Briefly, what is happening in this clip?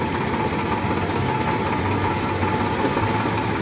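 Escort tractor's diesel engine running steadily, heard close to its upright exhaust stack from the driver's seat.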